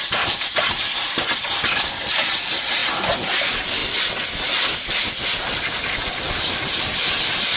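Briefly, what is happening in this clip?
Compressed-air blow gun hissing steadily as it blasts caked dirt out of a car radiator's fins.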